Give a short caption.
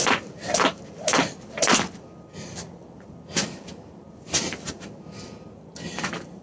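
Jump rope session on a wooden porch deck.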